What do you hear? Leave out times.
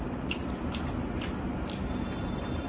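Eating sounds from a meal of rice and fried mutton ribs eaten by hand: wet, squishy chewing and mixing, with a few sharp little clicks scattered through.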